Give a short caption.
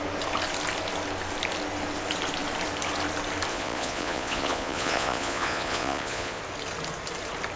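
Rubber-gloved hands mixing raw chicken feet with chili powder and a wet sauce in a stainless steel bowl: continuous wet squelching with scattered small clicks as the feet knock together and against the bowl.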